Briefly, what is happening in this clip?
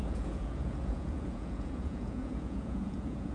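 Tram running, heard from inside the car: a steady low rumble of wheels on rails.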